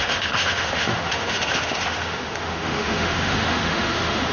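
Honda CR-V SUV driving slowly over a gravel dirt track, its tyres crunching and crackling on loose stones over a low steady engine hum. The crunching is densest in the first second or so, and there is one sharp knock at the very end.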